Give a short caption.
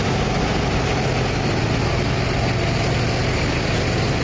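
Heavy cargo truck engines running close by at low speed, a steady low drone as loaded trucks crawl and tilt through a deep pothole on a broken road.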